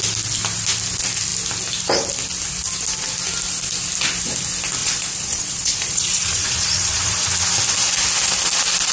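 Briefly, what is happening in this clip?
Cubed pork sizzling as it fries in hot oil in a pan, stirred with a spatula.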